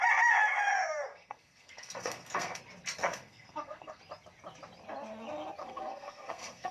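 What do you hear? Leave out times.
Chickens in a pen.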